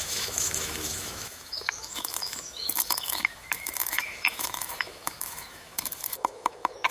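Stone pestle crushing whole black peppercorns in a stone mortar: an irregular run of sharp clicks and knocks as the peppercorns crack. It starts about one and a half seconds in and stops shortly before the end.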